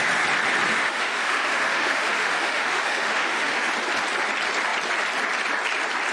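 Large audience applauding in a lecture hall, steady clapping that thins slightly near the end.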